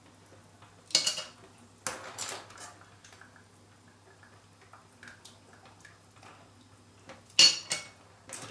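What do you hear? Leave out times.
Stainless steel tongs clinking against the rim of a steel pot as cockles that have opened in hot water are picked out one at a time, their shells clattering into a ceramic bowl.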